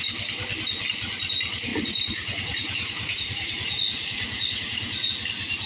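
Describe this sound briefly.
Large vertical band saw running and cutting through a log fed by hand: a steady high hiss of the blade in the wood.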